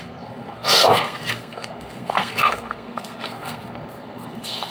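Pages of a spiral-bound notebook with 63 g/m² ruled paper being handled and turned by hand. There is a sharp paper rustle about a second in, then a few softer rustles and a faint page swish near the end.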